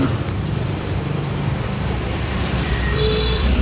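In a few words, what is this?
traffic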